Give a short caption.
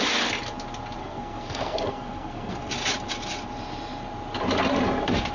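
Wooden kitchen drawer opened and rummaged through for a knife: cutlery and utensils rattling and clinking.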